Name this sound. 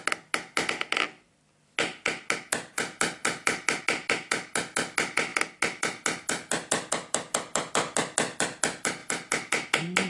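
hammer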